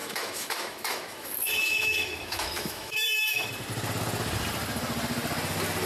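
Street traffic: a vehicle horn honks twice, briefly about one and a half seconds in and again a second and a half later, then a small engine runs close by with a low steady hum.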